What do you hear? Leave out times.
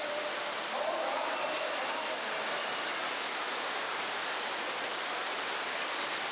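FlowRider sheet-wave machine, a thin sheet of water pumped at speed up and over the ride surface, making a steady, loud rush like a waterfall.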